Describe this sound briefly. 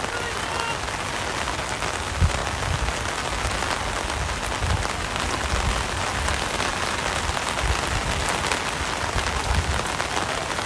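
Steady rain falling, an even hiss throughout.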